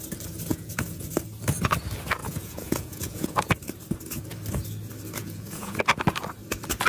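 Dried mud chunks crunching and cracking as hands squeeze and crumble them, with many irregular sharp crackles several times a second.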